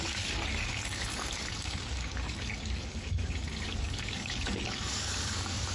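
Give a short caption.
Grated onion hitting hot oil in a pan and sizzling as it fries and is stirred with a wooden spoon.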